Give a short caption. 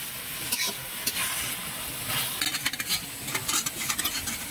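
A fish, potato and Malabar spinach curry simmering in a pan with a steady sizzling hiss.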